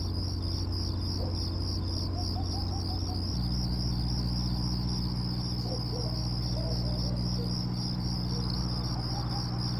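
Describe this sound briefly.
Crickets chirping steadily in a fast, even pulsing trill at night.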